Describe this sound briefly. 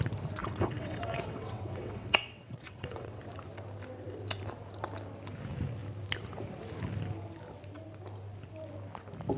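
A person chewing a mouthful of rice and fish curry close to the microphone, with many small wet mouth clicks and smacks.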